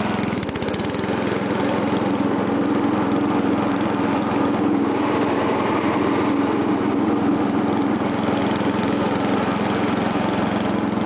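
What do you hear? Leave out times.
A 1975 Sears lawn tractor's 8 HP Briggs & Stratton single-cylinder engine running steadily as the tractor drives along.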